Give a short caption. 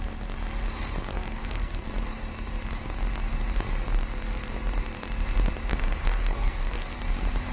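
CanAm Outlander ATV riding over a gravel road, its engine drone nearly buried under heavy wind buffeting on the camera microphone. Scattered crackles and knocks from gravel and bumps come through.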